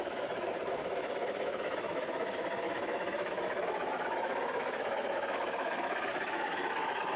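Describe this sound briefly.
A G-scale die-cast 4-6-4 Hudson model steam locomotive and a long train of freight cars rolling past on curved metal track. It makes a steady mechanical rumble, with ringing tones that slowly waver up and down in pitch.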